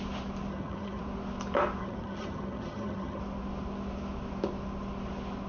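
A cloth being handled and tucked around a polycarbonate chocolate mold on a silicone mat: faint handling noise with one sharp click about one and a half seconds in and a smaller one near the end, over a steady low hum.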